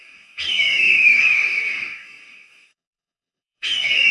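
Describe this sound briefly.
Steller's sea eagle giving four loud, high-pitched screaming calls in two pairs.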